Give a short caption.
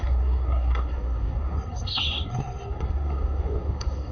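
Small birds chirping and singing over a steady outdoor background.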